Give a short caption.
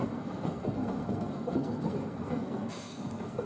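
Convoy of Colas Rail Freight Class 70 diesel-electric locomotives passing slowly at close range.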